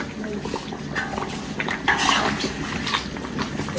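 Chicken in a thick galangal sauce simmering in a large steel wok while a metal utensil stirs it: wet slopping and bubbling with scattered small clicks.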